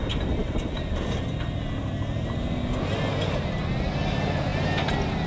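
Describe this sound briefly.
Ford Expedition's 5.4-litre V8 running under load as the truck climbs a steep, loose rocky hill in four-wheel drive, with scattered clicks of tyres rolling over rocks.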